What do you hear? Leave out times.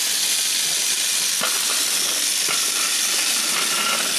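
Motorised Lego train running along plastic track.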